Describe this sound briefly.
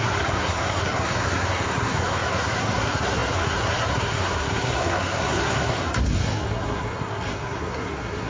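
BMW M4's 3.0-litre twin-turbo inline-six idling steadily.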